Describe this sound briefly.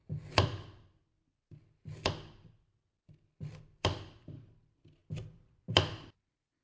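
Kitchen knife slicing a carrot into rounds on a thick wooden chopping block.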